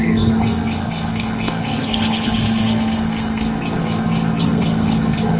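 Songbirds singing: a long run of short rising-and-falling chirps repeated about three times a second, with a buzzy trill about one and a half seconds in. A steady low hum runs underneath.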